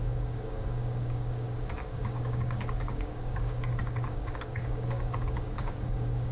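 Computer keyboard typing: a quick run of keystrokes lasting about four seconds as a password is entered, over a steady low hum.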